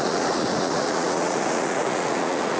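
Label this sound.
ocean waves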